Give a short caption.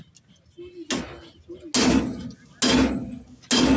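Hammer blows on steel fittings under a railway coach.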